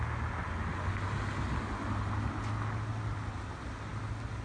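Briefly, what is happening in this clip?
Road traffic on a city street: car engines passing with a low, uneven rumble.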